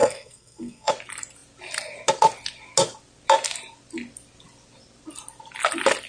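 A spoon stirring macaroni salad in a stainless steel pot: soft wet squishing of the dressed pasta, broken by sharp, irregular clicks as the spoon knocks against the side of the pot.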